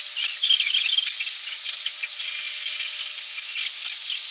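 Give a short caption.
Fingers working through flat-ironed hair, a faint crackling rustle with a few sharp ticks, two of them standing out.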